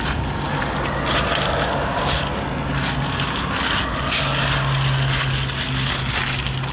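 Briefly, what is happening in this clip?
Protective sleeve crinkling and scraping as a long metal railing H-bar is slid out of it, with scattered small clicks. A steady low hum runs underneath.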